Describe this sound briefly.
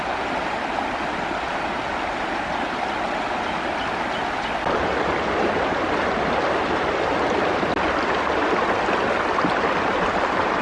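Shallow stream running over rocks.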